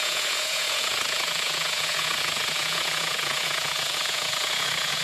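Cordless 6-inch mini chainsaw running steadily under load as its chain cuts through a soaking-wet branch.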